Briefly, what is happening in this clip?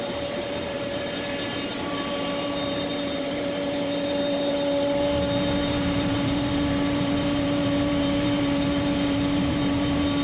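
Shoda CNC router's spindle running with a steady whine while its bit machines a panel.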